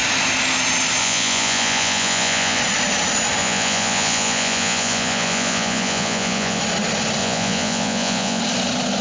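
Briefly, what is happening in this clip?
Three-engine Dassault Falcon business jet taxiing past on idle-to-taxi power: a steady jet rush with a thin high whine.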